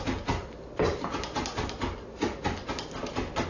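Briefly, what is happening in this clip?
Kitchen knife chopping a pile of fresh lemon balm leaves on a wooden cutting board: a quick, irregular run of knocks as the blade strikes the board, with a few louder chops among them.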